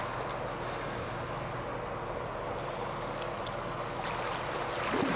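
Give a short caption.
Swimmer splashing down an indoor pool.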